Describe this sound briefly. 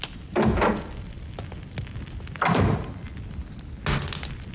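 Fire crackling faintly in a fireplace.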